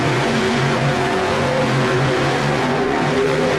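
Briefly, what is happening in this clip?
A big racing engine revving up and down.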